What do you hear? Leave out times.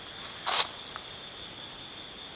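A steady, high-pitched insect trill, with the even pulsing of a cricket-type chorus, runs throughout. A few sharp clicks break in over it.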